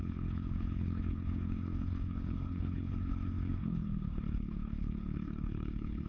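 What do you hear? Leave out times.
Buell motorcycle engine running steadily under way, heard from the rider's seat.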